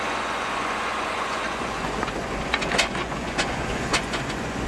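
John Deere 4840 tractor's turbocharged six-cylinder diesel engine idling steadily, with a few sharp metallic clicks in the middle stretch.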